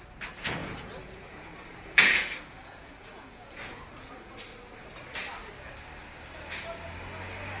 Xiamen Road, Shanghai - Walking through the old neighborhoods
Walking through the old neighborhoods, Various materials mall, Traffic Sound, Shopping street sounds, The crowd, Bicycle brake sound, Trumpet, Brakes sound, Footsteps, Bicycle Sound, Motor vehicle sound, Binaural recording, Zoom H6+ Soundman OKM II